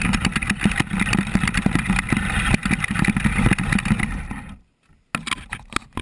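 Axial SCX10 electric RC crawler driving over gravel, heard from the camera mounted on its body: a steady motor and drivetrain whine mixed with dense rattling and crunching clicks. About four and a half seconds in it cuts off suddenly, then only quieter scattered clicks and rattles.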